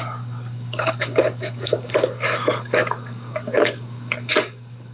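Plastic scale-model parts being handled and fitted together: a run of light clicks, taps and rubs starting about a second in, over a faint low hum.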